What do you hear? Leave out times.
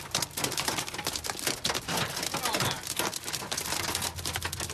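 Hail and rain pelting the car's windshield and roof, heard from inside the cabin as a dense, loud clatter of hits over a steady low road rumble.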